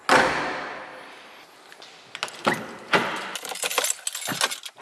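A single loud thump about a third of a second in that fades slowly, then car keys jangling and clicking as the key is put into the ignition.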